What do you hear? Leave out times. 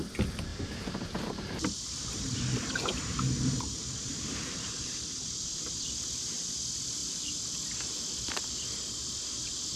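Light knocks and rustles of fish and gear being handled aboard a fishing kayak, over a low wind rumble.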